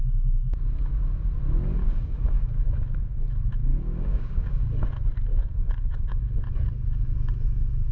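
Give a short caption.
ATV engine running under way, its pitch rising and falling with the throttle, with frequent knocks and rattles from the ride over rough ground.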